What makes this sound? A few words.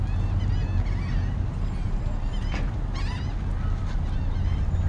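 birds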